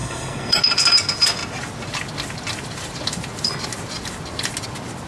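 A quick run of sharp metallic clinks with a ringing note about half a second in, then only faint light ticks: a steel Allen (hex) key knocking against the cylinder-head studs as they are snugged.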